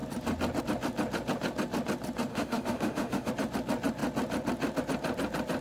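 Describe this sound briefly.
Brother SE600 embroidery machine stitching a leaf design through vinyl, its needle going up and down in a fast, even rhythm.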